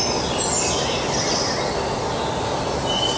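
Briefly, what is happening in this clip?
Outdoor park ambience: many small birds chirping and calling throughout, over a faint steady background noise.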